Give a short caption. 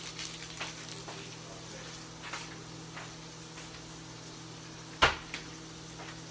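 Bagel halves toasting in a skillet, a faint sizzle with scattered small crackles over a steady hum.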